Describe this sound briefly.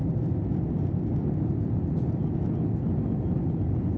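Steady in-flight cabin noise of an Airbus A321-212: the drone of its CFM56 engines and the rush of air past the fuselage, a constant low rumble with no change in pitch or level.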